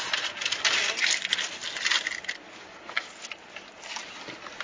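Rustling and light clicks and knocks of a person settling into a car seat and handling her belongings, busiest in the first half and dying down to a faint rustle with the odd click.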